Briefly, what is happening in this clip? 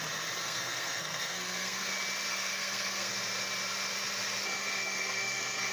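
Countertop blender pureeing soaked guajillo chiles with onion and garlic in a little water.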